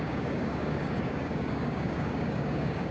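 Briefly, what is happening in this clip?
Sonalika combine harvester running, its engine and belt-driven mechanisms giving a loud, steady mechanical noise heard close up at the machinery.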